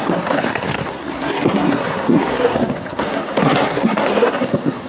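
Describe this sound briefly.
2013 Norco Truax mountain bike descending a dirt and gravel trail at speed: tyres rolling over the ground with a steady rush, and many short rattles and knocks from the chain and frame over bumps.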